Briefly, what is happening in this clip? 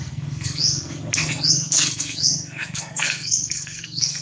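A bird calling.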